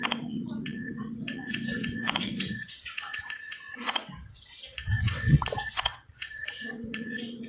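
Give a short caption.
Touchscreen keyboard key-press sounds on a smartphone.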